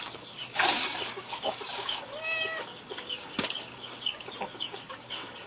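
A white kitten mewing twice, once at the start and again about two and a half seconds in, with a short rushing hiss about half a second in. Chickens cluck and peep throughout.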